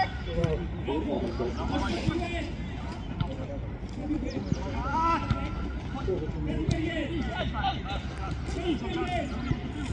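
Players' shouts carrying across an open football pitch over a steady outdoor hum, with a few short sharp knocks of the ball being kicked.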